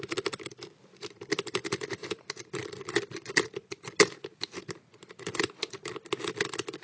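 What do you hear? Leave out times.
Steel lock pick scratching and clicking against the pin stack inside a brass Sargent padlock's cylinder, with a tension wrench in the keyway.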